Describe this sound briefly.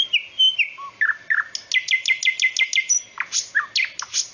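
A nightingale singing: loud phrases of rapid repeated notes, dry clicking rattles and short whistles, with brief pauses between phrases.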